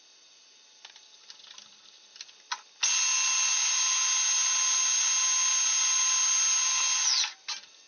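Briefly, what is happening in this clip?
Metal lathe turning a spacer, running in three spells of a loud, steady high-pitched whine that start and stop abruptly. In the pauses between runs there are a few low clunks.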